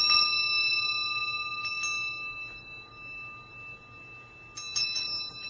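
Tibetan tingsha cymbals struck together at the start and again about five seconds in, each strike leaving a high, clear ringing tone that slowly dies away.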